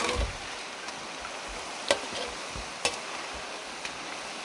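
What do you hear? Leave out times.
Tortilla chips frying in very hot oil in a disco (plow-disc pan), a steady sizzling hiss. A few sharp clinks break it as a metal skimmer knocks against the pan.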